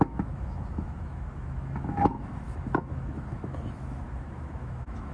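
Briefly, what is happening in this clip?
Alloy wheel being hung onto the hub studs: four sharp knocks and clanks.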